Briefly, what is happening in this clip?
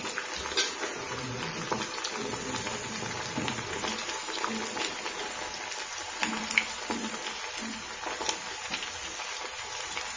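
Batter-coated chicken pieces deep-frying in hot oil on medium heat, a steady bubbling sizzle. A ladle stirs them, with a few sharp taps against the pan.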